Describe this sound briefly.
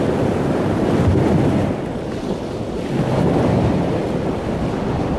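Ocean waves and wind.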